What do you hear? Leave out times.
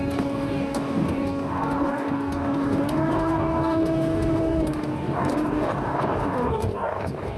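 Electric fishing reel's motor whining as it hauls in line, its pitch stepping up and down as its speed changes, with small clicks throughout.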